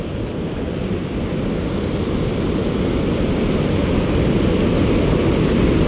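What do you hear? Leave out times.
Rushing water of a mountain torrent, a steady full rush heavy in the low end.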